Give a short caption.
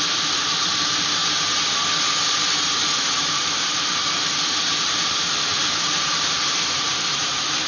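Trolley band-saw mill running steadily, its blade cutting a log carried on the trolley: a loud, even hiss that holds without a break.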